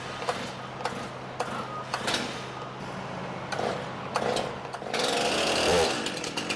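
Stihl MS 391 two-stroke chainsaw being pull-started cold on choke: short rattles of the starter cord, then the engine catches about four and a half seconds in and keeps running.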